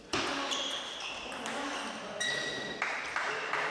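Table tennis rally: the ball clicks sharply off the bats and table several times, closely spaced near the end, mixed with short high-pitched squeaks in the hall.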